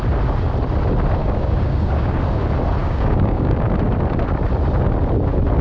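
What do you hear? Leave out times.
Wind buffeting the microphone of a camera moving at road-cycling speed: a loud, steady rumble.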